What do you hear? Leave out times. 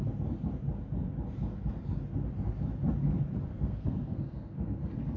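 Passenger train heard from inside the carriage while it runs at speed: a steady low rumble with fast, continuous clatter of the wheels over rail joints and switches.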